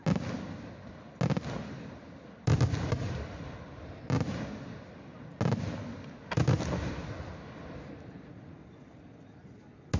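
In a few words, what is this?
fireworks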